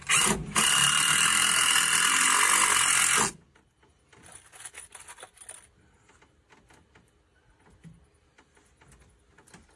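Cordless drill running into a wooden 2x4 frame. It runs hard and steadily for about three and a half seconds, with a brief stutter near the start, then stops. A second, shorter and quieter run follows about a second later, then faint clicks of handling.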